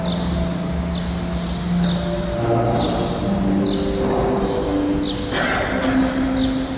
harp + bids in a church